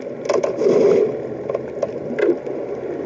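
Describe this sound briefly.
Muffled underwater noise from an action camera in a waterproof housing, submerged in the sea: a steady low rush with scattered sharp clicks and knocks.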